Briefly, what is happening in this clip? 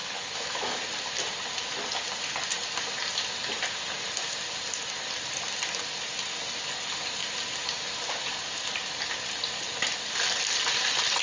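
Flour-coated chicken breast pieces deep-frying in oil at about 180 °C: a steady sizzling crackle.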